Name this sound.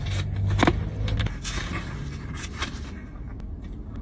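spoon stirring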